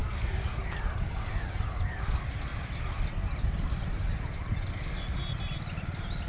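Wind rumbling on the microphone, with small birds chirping throughout and a quick trill of repeated notes about five seconds in.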